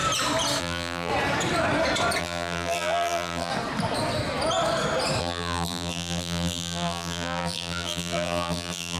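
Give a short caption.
Basketball game in a large hall: a ball bouncing on the court among many overlapping voices of players and spectators.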